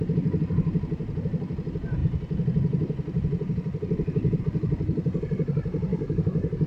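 Motorcycle engine idling at a standstill: a steady low rumble of evenly spaced firing pulses.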